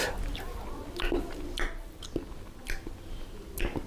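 Close-up mouth sounds of a person eating: chewing with a series of sharp, wet lip smacks and mouth clicks, about six of them, half a second to a second apart.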